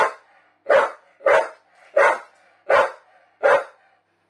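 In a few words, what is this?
dog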